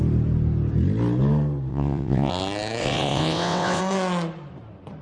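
A modified car accelerating hard as it pulls away from the meet, its engine note rising steeply about two seconds in, holding high with a harsh exhaust rasp for about two seconds, then falling away as it passes.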